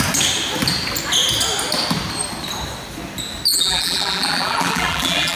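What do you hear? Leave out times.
Basketball bouncing on a hardwood gym floor during play, with voices of players and spectators calling out, echoing in a large gym.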